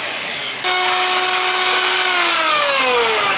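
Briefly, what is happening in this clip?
Handheld router running while routing a groove for T-track in a wooden bench top; its motor whine slides down in pitch as it winds down.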